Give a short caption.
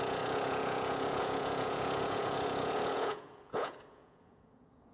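Matco MT2765 half-inch air impact wrench hammering a large suspension bolt loose, with the nut held from behind by an angled wrench.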